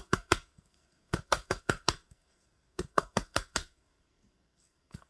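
Quick sharp taps or clicks in three bursts of about five each, roughly six a second, each burst lasting under a second, with a couple of faint clicks near the end.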